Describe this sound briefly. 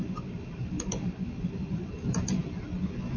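Clicking at a computer.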